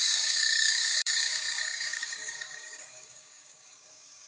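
Thin parting tool cutting into a small tulipwood piece spinning on the lathe: a steady hiss with a thin whistling ring, which fades out about two and a half seconds in.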